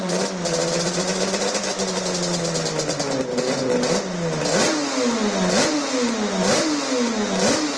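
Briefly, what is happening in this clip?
Two-stroke engine of a Yamaha YZR500 replica race bike being revved over and over.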